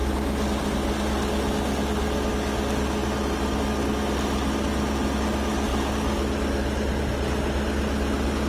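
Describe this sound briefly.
Ajax Argo 2000 self-loading concrete mixer's engine running steadily.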